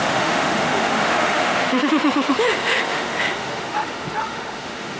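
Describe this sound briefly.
Ocean surf washing steadily onto the beach.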